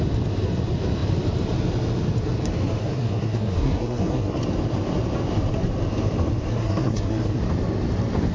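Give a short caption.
Steady road and engine noise of a car driving at highway speed, heard inside the cabin, with a heavy low rumble.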